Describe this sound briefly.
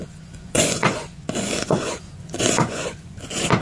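Large cleaver-style knife slicing an onion on a wooden cutting board.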